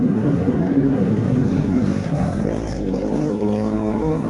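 A vehicle engine running loudly and steadily, its pitch dipping and then climbing again about two and a half to three seconds in.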